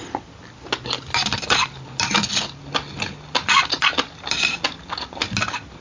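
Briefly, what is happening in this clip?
Metal spoon scraping and clicking against a plate as rice is scooped up, in faint, scattered short clicks and scrapes with chewing between.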